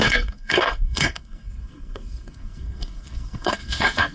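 A large kitchen knife cutting through the hard rind of a pale squash in short crunching strokes, about two a second: three strokes, a pause of about two seconds, then a few more near the end.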